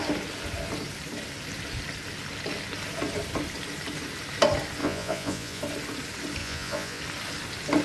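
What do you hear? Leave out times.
Chicken feet frying in a non-stick pan with onions and bay leaves, a steady sizzle.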